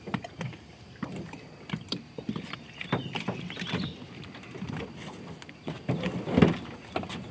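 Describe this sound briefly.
Hollow knocks and thumps on an old aluminum boat's hull as a man steps into it from the dock and moves about inside.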